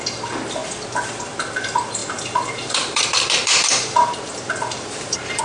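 Cooked dal bubbling in a stainless-steel wok, with scattered small pops and plops, and a quick run of sharp clicks and taps about three seconds in.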